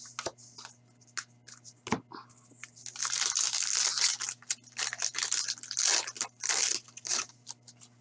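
Foil wrapper of an Upper Deck Series 2 hockey card pack being torn open and crinkled by hand, in several loud bursts of tearing from about a third of the way in until near the end. Before it come a few light clicks and one knock about one and a half seconds in.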